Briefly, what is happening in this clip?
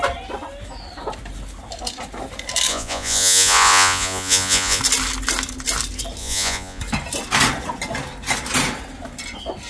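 Domestic chickens clucking and pigeons cooing.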